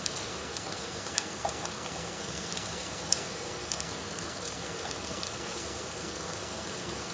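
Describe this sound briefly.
Chopped onion frying in oil in a nonstick wok.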